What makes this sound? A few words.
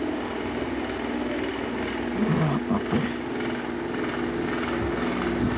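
hair clippers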